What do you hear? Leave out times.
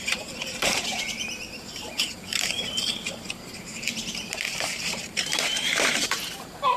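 Cashew leaves rustling and stalks snapping as young leaves are plucked by hand from the tree. It comes as a string of irregular sharp crackles and swishes, some much louder than others.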